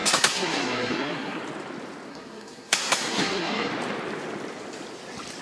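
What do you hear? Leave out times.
Shotguns firing at ducks.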